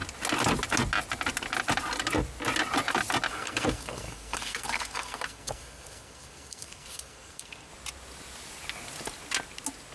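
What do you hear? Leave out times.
Plastic center-console trim of a 2003–2007 Honda Accord being handled and worked with a screwdriver around the storage pocket: irregular clicks, rattles and scraping.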